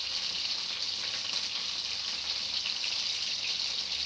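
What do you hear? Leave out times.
Cornflour-coated chicken pieces frying in hot oil in a pan, a steady dense sizzle that holds even throughout.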